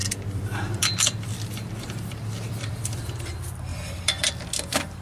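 Scattered metallic clinks and taps as a socket on an extension and a lug nut are handled against the studs of a wheel spacer, over a steady low hum.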